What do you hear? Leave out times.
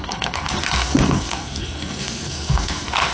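A packet of mix crinkling and rustling as it is handled and pulled at to tear it open, with sharp crackles.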